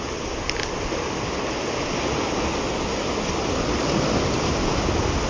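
Surf washing in over a rocky shoreline: a steady rush of waves that swells slightly.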